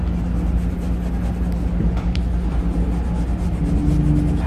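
Pencil rubbing across paper as a drawing is shaded in, over a low steady hum.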